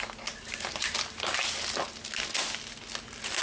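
Parcel packaging crinkling and rustling as it is handled and opened by hand. The crackles are irregular, with a sharper snap about two and a half seconds in.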